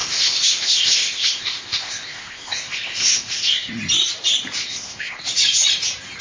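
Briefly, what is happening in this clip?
Fancy pigeon squabs begging to be fed by their parents: rapid, high-pitched squeaky cheeps coming in spells, with brief wing flutters.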